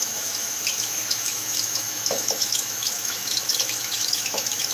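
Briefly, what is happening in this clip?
Nargisi kofte, balls of minced mutton around boiled eggs, sizzling in shallow hot oil in a steel kadai over a low flame.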